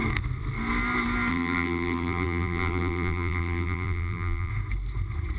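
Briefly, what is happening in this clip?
Toyota MR2 race car's mid-mounted engine heard from inside the cabin under racing load, its revs climbing and falling again and again as the car is driven hard. Heavy road and wind noise runs underneath the engine.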